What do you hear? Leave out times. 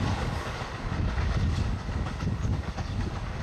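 KiHa 183 series diesel express train approaching and passing close by, its diesel engines running and its wheels clacking over the rail joints.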